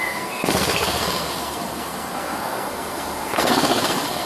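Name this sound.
starling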